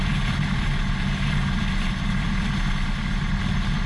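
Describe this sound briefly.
Harley-Davidson Dyna Fat Bob's air-cooled V-twin engine running at steady low revs, its pitch hardly changing.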